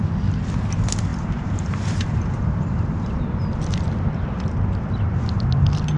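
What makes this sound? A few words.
fishing reel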